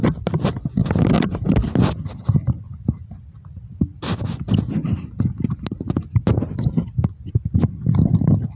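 Axial SCX10 II RC crawler climbing a boulder: its tyres scrabble and scrape on the rock, with sharp clicks and knocks coming in irregular bursts. The noise comes in two busy stretches with a short lull between.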